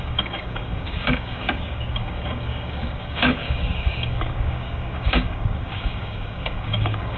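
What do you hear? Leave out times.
Irregular sharp clicks and ticks from a sewer scope's push cable and camera head as it is fed along a PVC sewer line.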